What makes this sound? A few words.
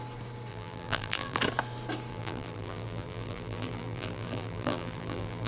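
metal clank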